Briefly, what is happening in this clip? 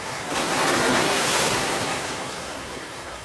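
Ocean surf: waves breaking and washing up a beach, a rushing hiss that swells and fades.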